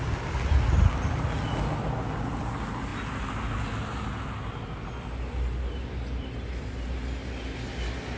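Steady low rumble of road traffic, with a few faint short high chirps.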